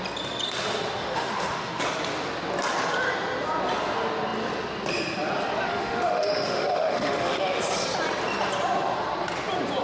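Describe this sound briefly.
Badminton doubles play: sharp racket strikes on the shuttlecock and players' footfalls on the court, scattered throughout, with indistinct voices in the hall.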